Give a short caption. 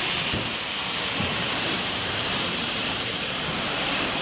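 Wire-rack factory floor noise: a steady hissing machinery din with occasional knocks of metal.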